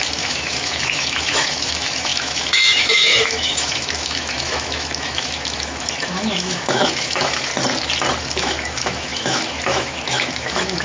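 Cashew nuts frying in ghee in an aluminium kadai, a steady sizzle. About two and a half seconds in there is a brief louder metallic clatter, and in the later part a spoon stirs the nuts.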